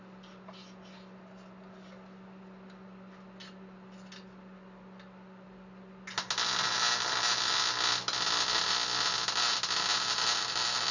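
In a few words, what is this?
welder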